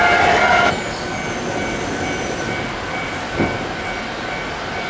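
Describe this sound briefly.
Railway station platform sounds.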